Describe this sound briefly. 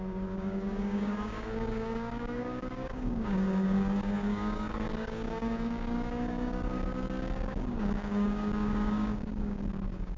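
A track car's engine at hard throttle, heard from inside the cabin: its pitch climbs through the revs and drops sharply at each of several gear changes.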